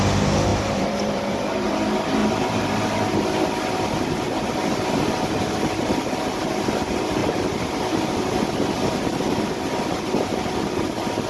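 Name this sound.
motorboat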